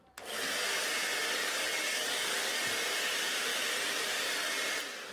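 Handheld electric hair dryer switched on and blowing steadily, an even rushing noise with a faint high whine. It starts abruptly about half a second in and drops away about five seconds in, fading out as it stops.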